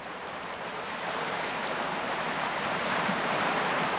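Ocean surf breaking over coastal rocks: a steady rushing wash that swells up over the first couple of seconds and then holds.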